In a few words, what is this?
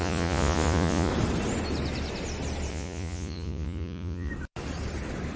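outdoor ambience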